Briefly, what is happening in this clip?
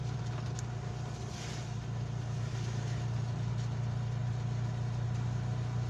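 A motor vehicle's engine drones steadily while driving, heard from inside the cab.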